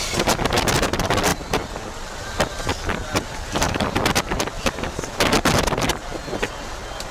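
Moving vehicle heard from on board: a steady low rumble of engine and road noise with wind on the microphone, broken by frequent sharp rattles and knocks.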